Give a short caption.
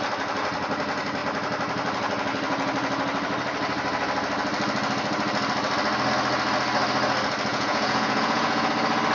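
Royal Enfield single-cylinder four-stroke engine running steadily at a slightly raised idle while the carburetor's air-fuel mixture screw is slowly turned from a rich setting toward the correct mixture.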